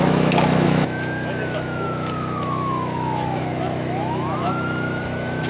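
A steady engine hum with a click about half a second in, cut off after a second and a half. Then an emergency vehicle siren wails, its pitch sliding slowly down, up and down again over a low steady engine drone.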